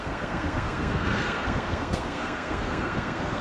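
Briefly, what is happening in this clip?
Airbus A340-600 jet engines, four Rolls-Royce Trent 500s, running loud and steady as a deep rumble.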